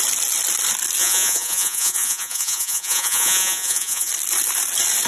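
Plastic bubble wrap crinkling and crackling as it is handled and unwrapped, with a couple of louder sharp crackles just after four and a half seconds in.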